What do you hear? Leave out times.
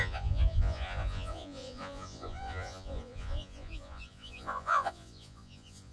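Domestic chickens: a hen clucking and chicks peeping softly.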